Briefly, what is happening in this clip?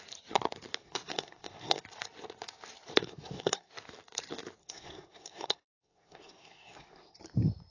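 Pieces of broken fired-clay pot being bitten and chewed close to the microphone, a dense run of sharp crunches and crackles.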